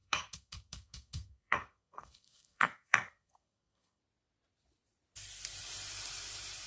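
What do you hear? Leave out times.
Granite mortar and stone pestle pounding red chillies and garlic.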